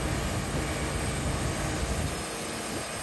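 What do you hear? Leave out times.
Wood-Mizer LT15 portable sawmill's gasoline engine starts abruptly and runs steadily.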